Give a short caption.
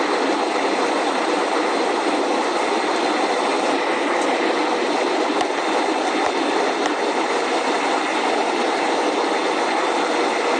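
Steady cabin noise of an airliner on its approach to land: the underwing turbofan engines running and air rushing past the fuselage, heard from inside the cabin. A few faint clicks stand out here and there.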